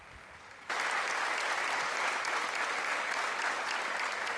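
Crowd applauding, starting suddenly about a second in and slowly fading away.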